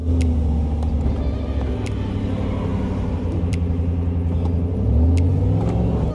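Truck engine running as the truck drives, heard from inside the cab. Its note is steady, then rises and grows louder about five and a half seconds in as it speeds up.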